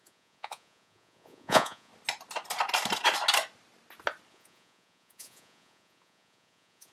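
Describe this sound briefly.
A plastic-lidded yogurt tub being opened: clicks and crinkling as the lid comes off and the foil seal is peeled back.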